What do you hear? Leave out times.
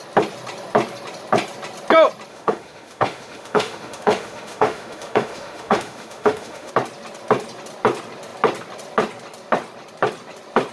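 Racing wheelchair on a roller trainer in a sprint.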